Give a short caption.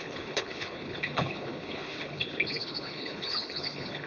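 Nettle leaves being picked off their stems by hand: a run of irregular sharp snaps and light rustling of foliage. A few faint bird chirps can be heard now and then.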